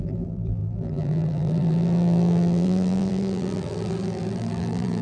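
Pickup truck engine accelerating under load while towing a trailer, heard from inside the cab: a loud drone that rises steadily in pitch from about a second in, dips briefly, then climbs again.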